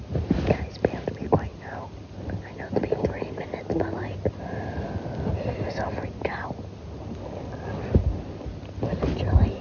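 A person whispering quietly, mixed with scattered faint clicks and knocks.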